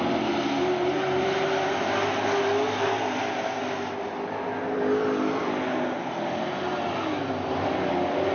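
Super truck race engines running hard on a dirt oval, their pitch rising and falling as the trucks accelerate and lift through the turns.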